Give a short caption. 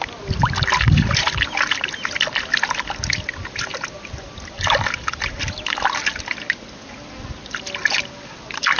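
Hands digging and groping through soft wet mud in shallow water: irregular squelches, slaps and sloshes of mud and water, with short trickles as the mud is stirred.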